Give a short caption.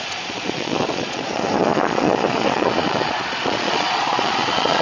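Boeing 737-900ER's CFM56 turbofan jet engines whining steadily at taxi power.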